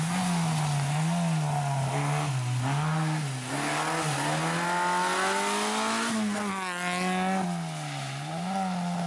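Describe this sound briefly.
Autobianchi A112 Abarth rally car's four-cylinder engine driven hard through a hairpin.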